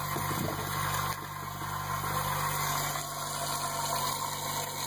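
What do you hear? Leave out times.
Bait-tank agitator pump running steadily: a constant motor hum under an even hiss of water being churned in the tank.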